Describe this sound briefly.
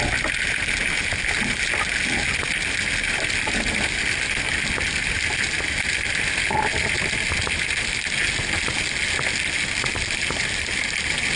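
Underwater ambience through a diving camera's housing: a steady hiss with many faint scattered clicks. Just past the two-thirds mark come a few louder muffled knocks and rustles.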